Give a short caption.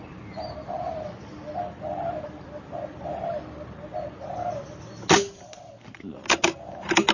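Converted CO2-to-PCP Armscor air rifle firing.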